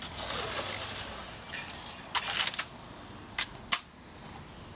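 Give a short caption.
A shovel scraping and crunching into packed soil and stones, in irregular strokes.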